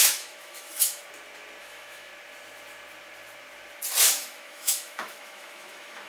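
Masking tape ripped off the roll in two short rasps, at the start and about four seconds in, with a few light clicks and taps between them.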